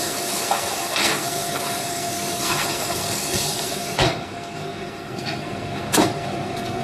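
An oven door is shut with a sharp bang about four seconds in, followed by a second sharp knock about two seconds later. Before the door shuts there is a faint steady hiss with a thin hum under it.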